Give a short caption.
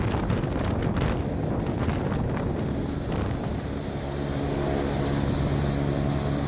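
Helicopter touching down.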